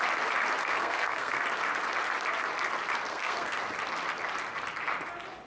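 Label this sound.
applause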